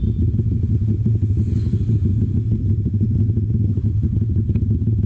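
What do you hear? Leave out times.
Bored-up 175 cc Honda Sonic's single-cylinder engine idling steadily.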